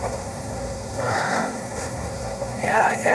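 Soft whispered speech, as in murmured prayer: a brief quiet utterance about one and a half seconds in and a few short syllables near the end, over faint room tone.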